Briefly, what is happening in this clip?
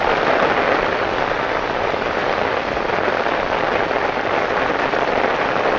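Torrential rain pouring onto a city street and pavement: a dense, even hiss of drops that holds steady throughout.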